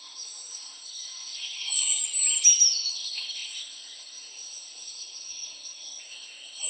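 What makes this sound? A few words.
songbird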